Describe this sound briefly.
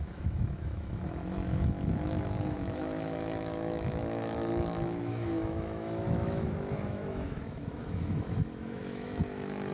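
Wrong Way RC Slide 58 aerobatic model airplane flying, its motor and propeller buzzing and swinging up and down in pitch as the throttle changes and the plane passes.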